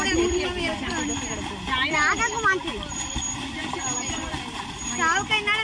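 People's voices talking and calling out, over a low rumble, with a faint high chirp repeating about once a second.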